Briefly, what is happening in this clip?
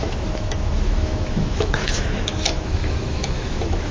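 A few sharp metallic clicks and taps of an Allen key working the blade-height adjustment in a planer thicknesser's cutterhead.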